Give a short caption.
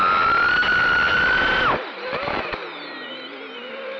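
Brushless motors (1407 3600kv) of a 3-inch FPV quadcopter spinning Gemfan 3052 props, a whine of several close tones climbing in pitch under throttle.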